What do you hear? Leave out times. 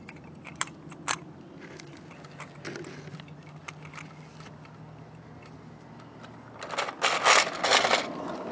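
Small plastic and metal clicks and clacks from a diecast toy garbage truck's Curotto-Can grabber arm and a little toy trash cart being handled.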